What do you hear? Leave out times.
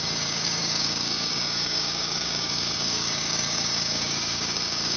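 Portable sawmill running and sawing a pine log.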